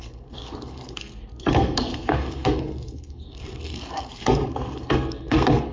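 Wooden spoon stirring and tossing spaghetti through a thick cream sauce with shrimp in a frying pan: wet squelching and slapping, with irregular louder strokes of the spoon against the pan from about a second in.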